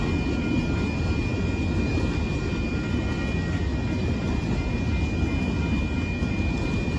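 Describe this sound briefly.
Union Pacific freight train of open-top limestone hopper cars rolling past at a grade crossing: a steady, loud rumble of wheels on rail, with a steady high ringing tone over it.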